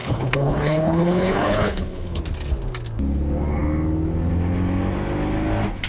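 Built 2015 Subaru WRX STI's turbocharged EJ257 flat-four accelerating hard under boost, heard from inside the cabin. The engine note climbs through a gear, breaks at a shift about two seconds in, then climbs again in the next gear with a faint high whistle rising over it, and falls away near the end.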